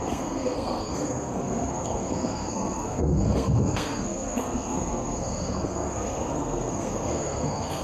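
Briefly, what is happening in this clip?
Crickets trilling steadily in the background, with faint ticking and scratching from a marker writing on a whiteboard.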